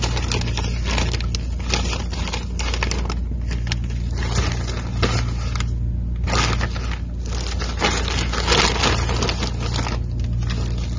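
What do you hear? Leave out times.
Thin clear plastic packaging around a pack of shower caps crinkling and rustling as it is handled by hand.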